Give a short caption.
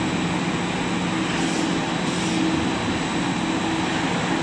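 Veneer peeling line running: steady machine noise from the conveyors and motors, with a steady hum.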